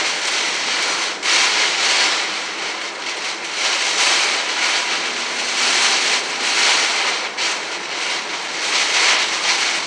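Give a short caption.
Heavy rain pelting a moving car's windshield and roof, heard from inside the cabin, mixed with tyre noise on the wet road.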